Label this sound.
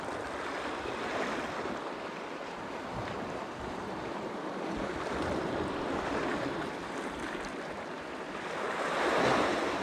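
sea waves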